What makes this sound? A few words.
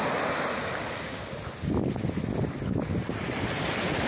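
ocean waves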